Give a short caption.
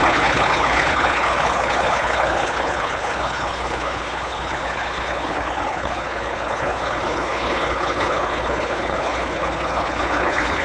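Renault Premium 450 tractor unit's diesel engine idling steadily, growing a little louder and softer as the microphone moves around the truck.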